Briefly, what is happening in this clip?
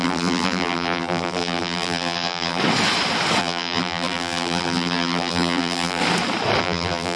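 Wind buffeting the microphone over choppy sea washing and slapping around a small open boat.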